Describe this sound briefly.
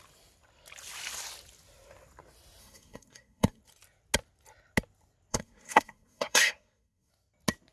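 Hands rubbing and sloshing a raw pig's leg in a plastic basin of water, with splashing and trickling.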